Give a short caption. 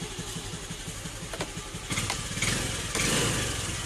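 Honda Dio scooter's single-cylinder four-stroke engine idling steadily.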